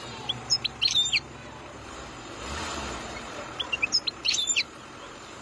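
European goldfinch singing two short bursts of quick, high twittering notes, one about half a second in and another about three and a half seconds in, over a steady background hiss.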